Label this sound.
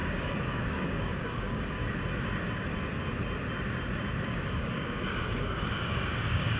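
wind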